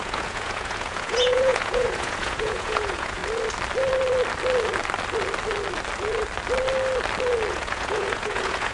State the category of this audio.
Soundscapes > Nature